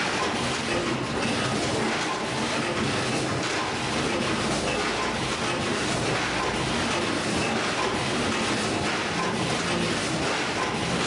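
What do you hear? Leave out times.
VFS5000FS vertical form-fill-seal packaging machine and its bag-output conveyor running steadily: a continuous clatter of many rapid clicks over a constant hiss.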